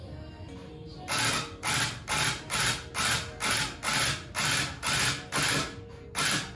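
Electric tufting gun punching yarn into the backing cloth in a string of short mechanical bursts, about two a second, starting about a second in.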